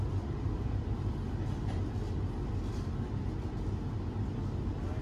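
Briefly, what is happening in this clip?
Cabin noise inside an LA Metro E Line light rail car running between stations: a steady low rumble of the moving train on its rails. Faint voices come through at times.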